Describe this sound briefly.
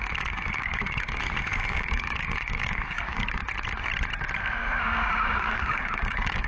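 Radio-controlled truck driving over snow, heard from the camera mounted on it: a steady, loud rush of motor, drivetrain and tyre noise.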